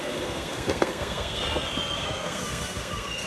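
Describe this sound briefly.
Wind buffeting the microphone of a camera carried on a moving bicycle, over city traffic noise.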